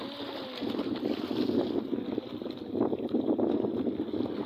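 Steady running noise of a small fishing boat at sea, with wind on the microphone.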